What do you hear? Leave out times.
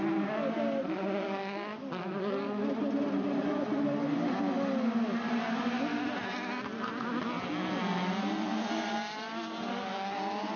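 Engines of several autocross buggies revving as they slide through a dirt hairpin, their pitches rising and falling over one another.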